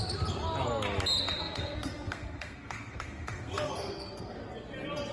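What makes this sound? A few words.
basketball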